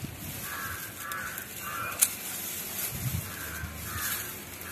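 Crows cawing in two series of about three caws each, the first in the opening two seconds and the second starting a little past halfway. A single sharp click about two seconds in.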